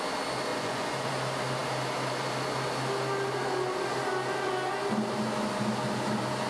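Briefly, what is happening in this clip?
Vacuum cleaners and a floor polisher running together as instruments in a wind-band piece: a steady, loud motor whoosh. Underneath.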